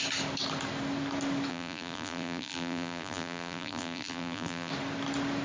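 Computer mouse and keyboard clicks, faint and irregular, many coming in quick pairs, over a faint steady hum.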